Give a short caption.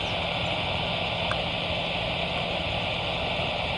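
Boeing 747-400 freighter's jet engines running steadily at low thrust, heard from a distance as an even hiss with a low hum and a faint whine, with no spool-up.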